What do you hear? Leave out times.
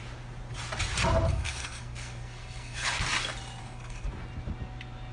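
A few light knocks.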